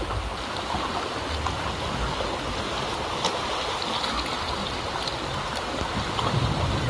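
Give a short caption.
Sea waves washing against a rocky cliff in a steady, continuous wash of surf.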